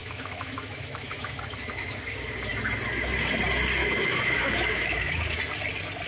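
Steady rain falling and splashing, swelling louder for a couple of seconds near the middle.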